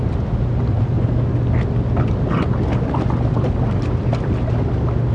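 Water splashing and sloshing as cownose rays thrash at the surface of a tank while being hand-fed, with scattered small splashes over a steady low hum.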